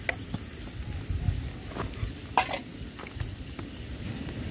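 Eel meat frying in a small metal pan: a steady low sizzle, with the clicks and scrapes of stirring in the pan. The sharpest knock comes about two and a half seconds in.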